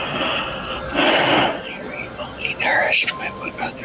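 A person's short, loud breath out into a microphone about a second in, then faint, indistinct murmuring.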